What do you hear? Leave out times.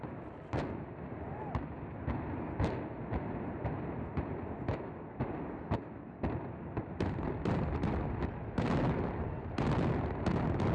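Demolition charges of dynamite on a power plant's steel beams detonating in sequence during a building implosion.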